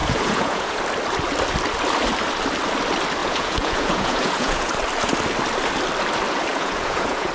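Fast creek current rushing over a shallow riffle: a steady, even rush of water, with a single faint click about four seconds in.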